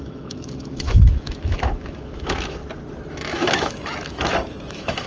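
Handling noises: a heavy low thump about half a second in, then scattered light rustles and clicks.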